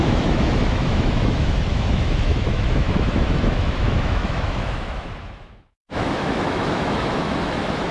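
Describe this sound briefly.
Ocean surf washing, with wind buffeting the microphone.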